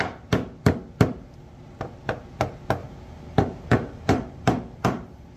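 Small wooden mallet tapping a glued wooden patch down into its chiselled recess in an oak board, driving it fully home. Light, even knocks about three a second, with a pause of about a second early on.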